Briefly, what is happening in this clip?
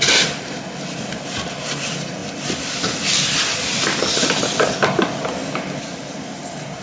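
Hands working floured rye sourdough dough on a countertop and turning it into a cloth-lined proofing basket.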